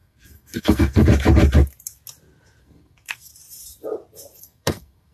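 Scratchy rubbing of a glue applicator pressed and drawn across cardstock for about a second, followed by a few light taps and clicks of paper being handled.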